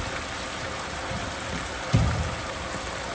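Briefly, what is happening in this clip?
Steady sizzling hiss of hot frying oil in a pan, going on after the burner has been switched off, with a few soft low knocks.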